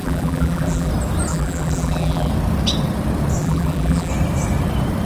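Wild backyard birds giving scattered short, high chirps and a few brief downward-sliding call notes, faint over a steady low rumble.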